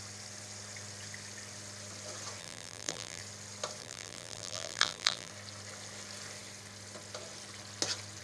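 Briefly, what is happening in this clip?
Keema (minced meat) and tomato gravy bubbling and sizzling in a steel pot while a spoon stirs it, scraping and clinking against the pot now and then. A steady low hum runs underneath.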